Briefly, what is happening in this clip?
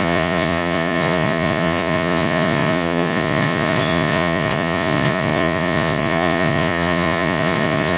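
A machine running steadily: an even hum with several steady whining tones that does not change.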